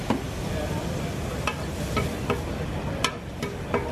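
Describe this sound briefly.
Metal spatula scraping and clinking against a large steel griddle pan as tantuni meat is stirred: a series of sharp, irregular metallic clinks over a steady frying sizzle.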